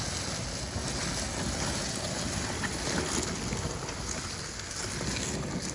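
Stump grinder pushed by hand on its wheels over dry grass and leaves, with steady rustling and crunching. Wind noise on the microphone runs underneath.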